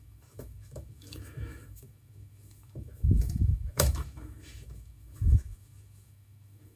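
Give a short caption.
Hand handling of a watchmaker's lathe's tailstock: soft rubbing and small metallic clicks as it is slid and set on the bed, over a low steady hum.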